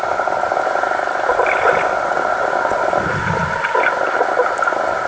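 Underwater ambience picked up by a camera in a waterproof housing: a steady hum with scattered faint clicks, and a brief low rumble about three seconds in.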